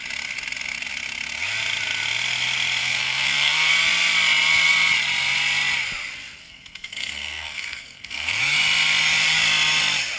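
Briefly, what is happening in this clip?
Two-stroke chainsaw cutting into the trunk of an oak, its engine note dipping and recovering as the bar bites under load. It eases off to a lower, quieter note a few times between cuts.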